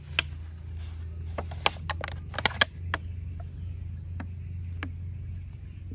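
Hands handling a plastic bottle and potting soil: a cluster of sharp clicks and crackles about one and a half to two and a half seconds in, then a few lighter ones, over a steady low hum.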